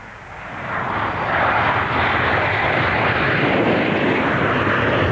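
Jet airliner engines running: a rushing noise that fades in over about two seconds, then holds steady and loud.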